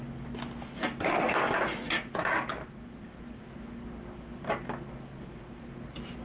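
Hard plastic model car parts clattering and clicking on a wooden table as they are handled and set down: a burst of quick clicks and knocks lasting about two seconds, then a single click a couple of seconds later.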